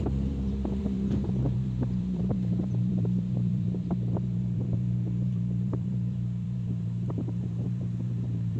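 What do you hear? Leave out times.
Vehicle engine running steadily with a low, even hum, heard from inside a moving car, with scattered small clicks and rattles.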